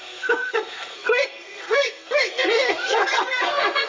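High-pitched child's laughter: a run of short giggles that come closer together near the end.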